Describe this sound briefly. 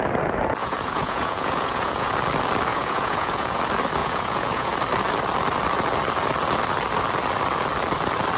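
Heavy rain pouring onto wet pavement: a loud, dense hiss full of crackling splashes.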